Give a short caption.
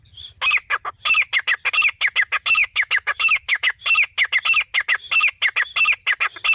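Female grey francolin calling.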